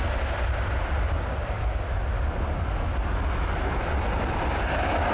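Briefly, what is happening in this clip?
Airbus A330-300 airliner's twin jet engines at take-off power as it rolls down the runway past and away.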